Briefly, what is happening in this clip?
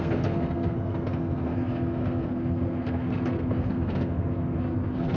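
Alexander Dennis Enviro 200 single-deck bus heard from inside the passenger saloon while on the move: a steady engine and drivetrain drone over road noise.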